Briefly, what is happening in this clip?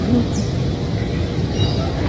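A few short, high bird chirps.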